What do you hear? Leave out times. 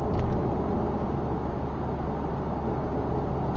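Steady road and engine noise heard inside a car's cabin cruising at expressway speed, with a few brief knocks scattered through.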